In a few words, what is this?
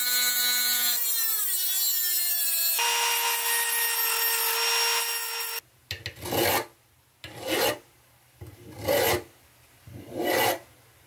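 rotary tool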